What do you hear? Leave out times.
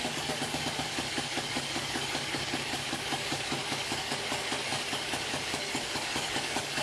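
Freshly rebuilt 1954 Triumph Tiger Cub 200 cc single-cylinder four-stroke engine being kickstarted: several strokes of the kickstart that don't catch.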